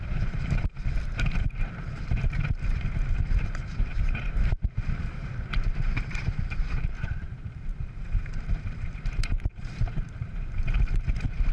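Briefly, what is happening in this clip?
Mountain bike descending dirt singletrack at speed: wind buffeting the microphone and tyres rolling over dirt and stones, with a few sharp clatters from the bike over bumps.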